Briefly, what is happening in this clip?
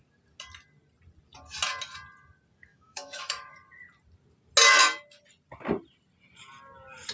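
A metal spoon clinking and scraping against a metal cooking pan and small steel bowls as curry is served out: an irregular series of sharp clinks, some ringing briefly.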